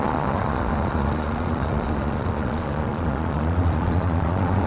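Butter bubbling and sizzling softly as it melts in a cast iron skillet, over a steady low hum.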